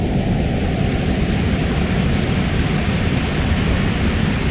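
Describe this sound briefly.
Waterfall pouring into a deep pool, a loud, steady rush of falling water heard close to the drop.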